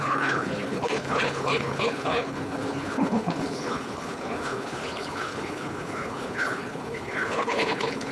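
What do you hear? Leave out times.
Several birds calling around a pond.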